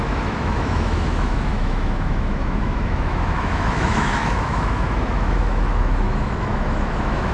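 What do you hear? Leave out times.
City street traffic: cars passing one after another with a steady road hiss.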